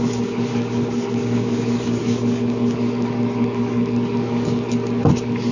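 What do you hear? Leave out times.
Cloth rubbing faintly along a painted wooden walking stick over a steady low electrical hum.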